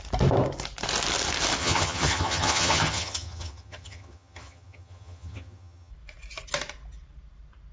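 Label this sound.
tissue paper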